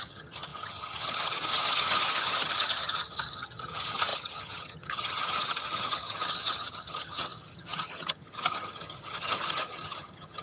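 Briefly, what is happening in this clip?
Dry leaves and twigs crackling and crunching as a hand pulls apart an old, broken-down spotted dove nest, in irregular bursts with short pauses.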